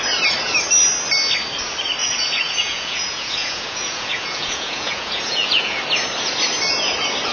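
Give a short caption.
Wind chimes tinkling over a soft background.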